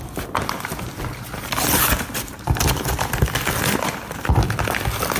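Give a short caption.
Packaging being handled: a plastic carrier bag crinkling and a tape-sealed cardboard box being shifted and rubbed by hand, in irregular rustles, scrapes and small knocks.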